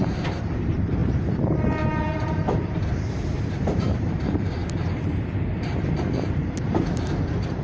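Passenger train running along the line, heard from inside a carriage at an open window: a steady rolling rumble with occasional sharp rail-joint clicks. A horn sounds once for about a second, about one and a half seconds in.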